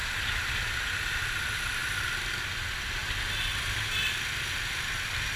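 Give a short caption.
Steady rumble of dense city motor traffic heard from a moving vehicle in the flow.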